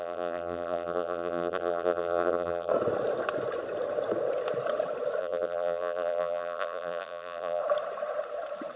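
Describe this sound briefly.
Muffled underwater water noise picked up by a camera submerged just below the sea surface while snorkeling, a steady rush with scattered faint clicks.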